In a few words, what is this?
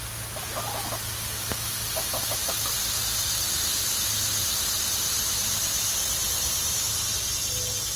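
chicken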